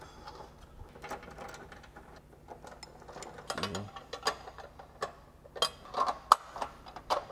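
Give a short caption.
Hand ratchet with an 18 mm socket clicking in irregular runs, with metal clinks and knocks of tools and parts, as the nuts holding a rear bumper are backed off.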